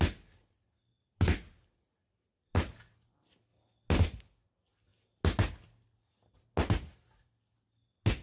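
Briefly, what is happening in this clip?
Wooden tampers beating down a damp earth floor.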